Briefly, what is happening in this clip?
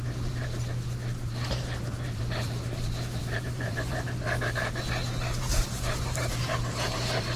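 Dogs panting in a steady rhythm over a constant low hum.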